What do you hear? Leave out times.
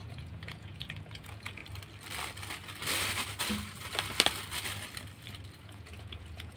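Kittens eating wet cat food off a plastic food bag: the plastic crinkles in three stretches, with a few sharp clicks in between.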